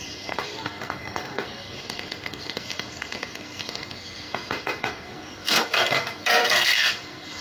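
Thin plastic ceiling-fan blades handled by hand: a run of light clicks and taps, then, late on, a loud stretch of rustling plastic packaging lasting about a second and a half.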